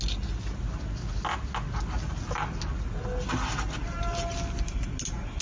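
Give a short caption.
Light metal clicks and clinks, scattered and irregular, as a small steel ring with inward spikes is turned over and screwed together by hand, with keys jangling at times.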